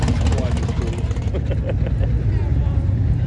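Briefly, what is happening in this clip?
Rat rod's engine running loud with a rumbling exhaust as it drives off.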